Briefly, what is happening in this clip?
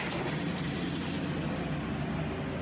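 1993 Mori Seiki MV-Junior vertical machining centre running with a steady hum.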